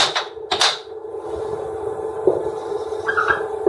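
Two sharp plastic clicks of a dry-erase marker being picked up from the whiteboard tray and uncapped. Near the end comes the short squeak of the marker colouring on the whiteboard, over a steady low room hum.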